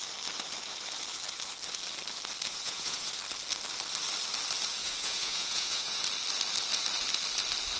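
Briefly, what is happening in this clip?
Stick (MMA) welding arc on steel plate.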